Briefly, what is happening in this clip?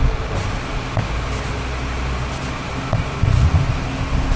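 Low, uneven rumble of a cat's head and fur rubbing against a camera and its microphone, with a few sharp clicks where it bumps the camera.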